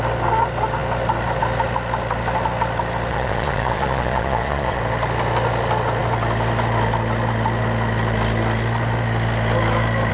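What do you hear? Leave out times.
Heavy diesel earthmoving machinery running under load: a steady low engine drone with light metallic clatter.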